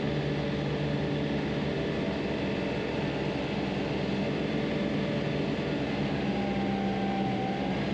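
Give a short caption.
John Deere 3046R compact tractor's three-cylinder diesel engine running under mowing load with its 72-inch deck cutting, heard from inside the cab.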